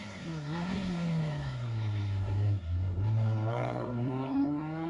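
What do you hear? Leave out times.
Classic rally cars at full throttle passing one after another, their engines revving hard. The pitch drops and climbs again repeatedly as the drivers lift off, change gear and accelerate away.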